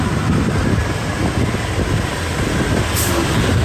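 Steady low rumble of a motorbike being ridden, its engine noise mixed with wind on the microphone.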